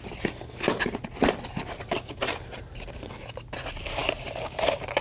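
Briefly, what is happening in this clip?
Scissors snipping and a small cardboard box being opened by hand, with a few sharp snips and clicks among plastic packaging rustling and crinkling.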